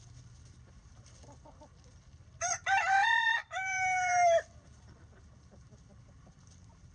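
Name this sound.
rooster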